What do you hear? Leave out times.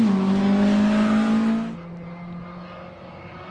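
Škoda Felicia race car's engine revving hard through a cone slalom.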